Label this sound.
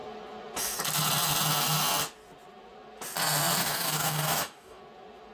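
welder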